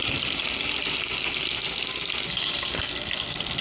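Chopped onion frying in dendê palm oil in a metal pan, a steady sizzle with light crackling as the onion browns.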